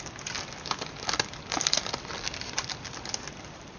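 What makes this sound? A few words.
plastic wrapping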